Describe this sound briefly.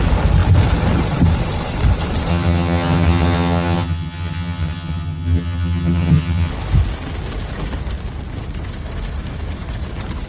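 Heavy rain on a car's roof and windshield, heard from inside the car.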